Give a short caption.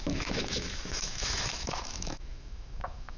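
Paper and plastic packaging crinkling and rustling as a card is unwrapped from a padded mailer.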